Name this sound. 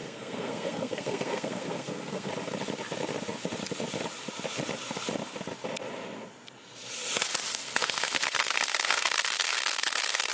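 firework fountain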